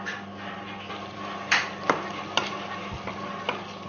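A spatula scraping and knocking in a pan as instant noodle cakes are stirred into a tomato-onion gravy, with a light sizzle underneath. The strokes come irregularly, the loudest a little under two seconds in.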